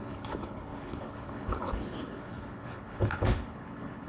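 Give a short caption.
Scattered clicks and light taps of a computer mouse being worked through lighting software.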